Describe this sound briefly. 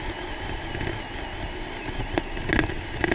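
Mountain bike rolling fast down a gravel track: steady rolling noise.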